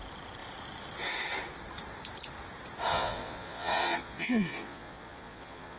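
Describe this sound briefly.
A person's short, noisy breaths or sniffs.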